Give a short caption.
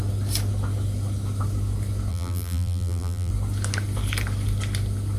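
A steady low hum, with a few soft clicks and crackles from handling the plastic wrapper as melted dark chocolate is squeezed out onto the caramel layer.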